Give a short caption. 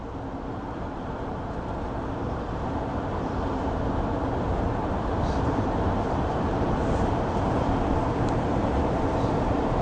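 Steady road and engine noise heard from inside a moving car.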